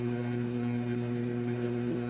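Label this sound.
machine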